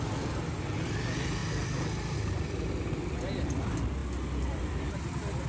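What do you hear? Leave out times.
Busy road traffic.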